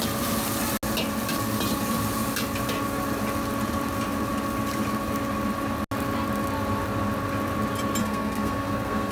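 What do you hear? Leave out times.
Egg fried rice frying in a carbon-steel wok: sizzling, with a metal spatula scraping and knocking against the wok over a steady machine hum.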